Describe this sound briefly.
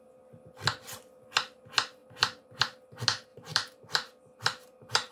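Kitchen knife chopping peeled potatoes into cubes on a wooden cutting board.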